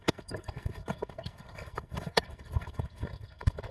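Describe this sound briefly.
Cargo-area floor carpet and trim panels of a Porsche Macan being lifted and flipped forward: rustling with many irregular knocks and taps.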